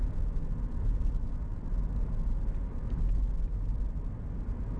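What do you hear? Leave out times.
Classic car's engine and tyre noise heard from inside the cabin while driving, a steady low rumble.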